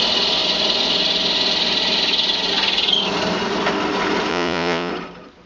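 Bench pillar drill running and boring a 13 mm hole into the heel of a buffalo horn handle, a steady, loud cutting noise that stops about five seconds in.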